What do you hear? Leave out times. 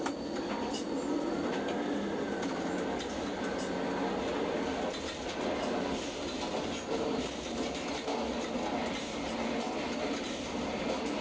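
Ship-to-shore container crane's trolley and hoist machinery running, heard from inside the operator's cab as the spreader travels out over the ship and is lowered into the hold: a steady mechanical rumble and rattle with many clicks and a few brief squealing tones.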